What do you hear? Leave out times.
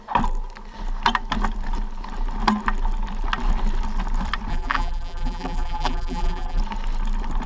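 Mountain bike running fast down a rocky forest trail: the rear freehub's ratchet buzzes while it coasts, and the tyres crunch over loose stones. Frequent sharp knocks and rattles come from the bike jolting over rocks, with a steady low rumble of wind on the microphone.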